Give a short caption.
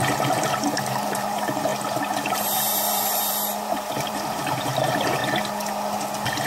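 Scuba diver breathing through a regulator, heard underwater.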